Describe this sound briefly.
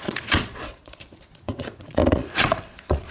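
Speaker packaging being opened and handled by hand: bursts of tearing and crinkling, with sharp clicks and knocks, broken by short pauses.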